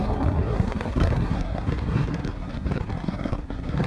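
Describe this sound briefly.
Wind buffeting the microphone on a moving motorcycle.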